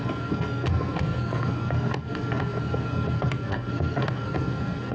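Irregular light metallic clicks and knocks as a brass clock mainspring barrel and its spring clamp are handled and seated on the winding arbor of a mainspring winder.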